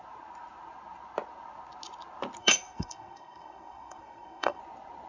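A few light metallic clicks and clinks as a small lock, its key and a thin metal shim are handled and bent by hand, the loudest about two and a half seconds in. A faint steady hum runs underneath.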